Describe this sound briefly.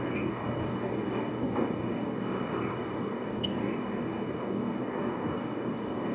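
Short high-pitched beeps from a touch-screen controller's buzzer, the key-press feedback of an espresso machine's touch panel.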